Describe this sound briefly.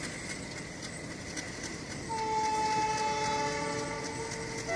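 Indian passenger trains running side by side, with steady rolling noise and wheel clatter. A train horn sounds over it in four blasts.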